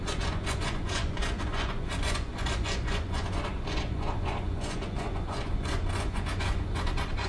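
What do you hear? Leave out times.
Can of expanding foam being dispensed through its straw nozzle: a dense, irregular crackling sputter as the can, running nearly empty, spits out foam. A steady low hum sits underneath.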